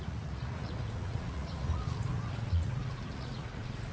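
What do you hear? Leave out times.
Outdoor ambience.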